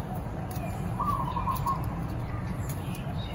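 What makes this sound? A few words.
dove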